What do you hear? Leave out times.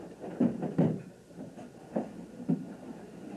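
Dull thuds of aikido partners falling onto padded mats, with feet stepping on the mats, several knocks in a row.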